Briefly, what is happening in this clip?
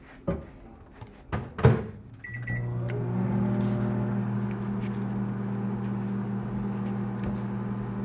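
A couple of knocks.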